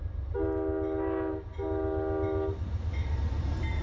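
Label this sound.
train horn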